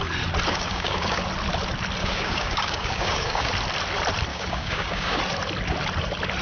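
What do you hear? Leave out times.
Wind rumbling on the microphone and water rushing past a kite foil board as it rides.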